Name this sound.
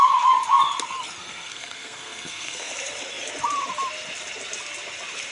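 dove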